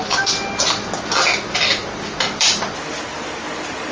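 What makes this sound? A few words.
knife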